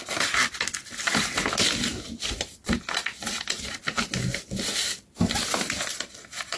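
A sheet of paper being folded in two and creased flat by hand, crinkling and rustling irregularly.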